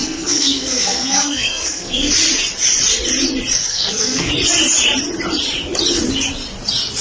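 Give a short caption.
Raccoon mother and kits calling to each other.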